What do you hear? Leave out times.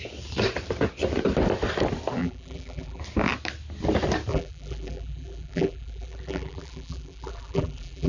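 Toy packaging being unwrapped by hand: plastic and card crinkling and tearing in irregular bursts.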